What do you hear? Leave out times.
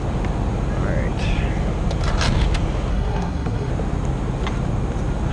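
Aerial lift truck's engine running steadily in the background.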